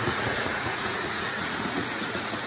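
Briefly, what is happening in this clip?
HO-scale model trains, a Bachmann Busy Bee James among them, running around the layout track: a steady whirring rumble of small electric motors and wheels on the rails.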